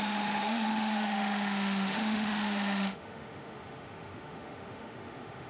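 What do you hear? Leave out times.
BMW S 1000 RR inline-four sportbike engine running hard on a rolling-road dynamometer during end-of-line testing.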